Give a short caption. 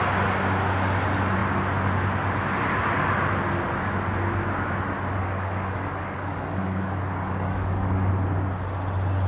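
Motor-vehicle traffic: a steady low engine hum.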